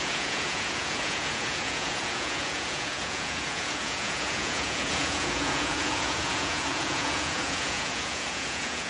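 Label remover machine on a PET bottle washing line running, a steady rushing noise of spraying and falling water together with the turning studded drum.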